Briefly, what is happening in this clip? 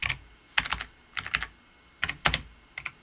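Typing on a computer keyboard: irregular keystrokes, some in quick runs of two or three.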